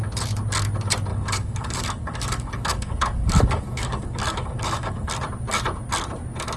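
Hand socket ratchet clicking at an even pace, about four clicks a second, as a fastener is turned, with one dull knock a little past halfway.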